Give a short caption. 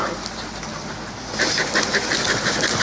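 Large dogs panting in a fast, even rhythm of short breaths.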